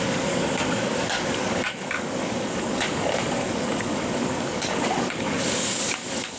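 Long metal ladle stirring a large aluminium pot of boiling mutton curry, clanking against the pot about eight times at uneven intervals over steady noise from the gas burner and boiling pot.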